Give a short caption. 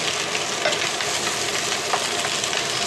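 Egg fried rice sizzling in hot oil in a pot, stirred slowly with a wooden spatula that scrapes and taps against the pot at irregular moments.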